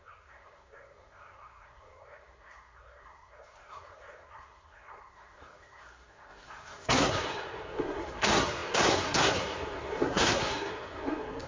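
Hunting dogs bay faintly. Then a Winchester carbine fires a quick string of shots at a running wild boar over about three seconds: first one shot, then several close together, each cracking loud and ringing out through the woods.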